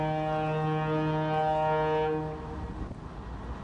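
A ship's horn sounding one long, steady blast that stops about two and a half seconds in.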